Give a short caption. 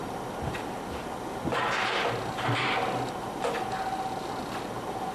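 Incidental room noise during a silent piano piece, no notes played.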